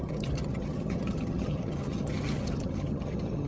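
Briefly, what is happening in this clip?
A person chewing and biting into a crispy fried chicken sandwich, a Popeyes spicy chicken sandwich, with scattered crunches over a steady low hum.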